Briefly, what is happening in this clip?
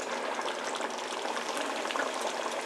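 Pot of thick chili bubbling on the stove, with a steady sizzling hiss and scattered sharp pops as bubbles burst and spit.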